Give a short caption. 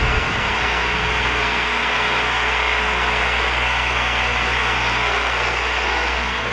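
Bucket truck's engine idling, a faint steady hum.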